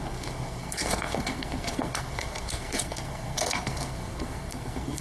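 Kami origami paper crinkling and rustling under the fingers as a flap is opened and swivel-folded, in a scatter of short crinkles, the loudest a little under four seconds in.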